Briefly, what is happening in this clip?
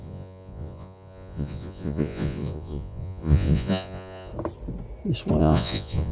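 Scattered light clicks, taps and rustles of hands working behind a car's pedals, starting a nut onto the pedal box's bottom stud by hand.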